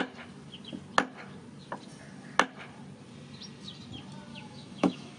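Cleaver chopping raw chicken feet on a wooden chopping block: four sharp chops at uneven intervals, with two lighter strikes between the first three.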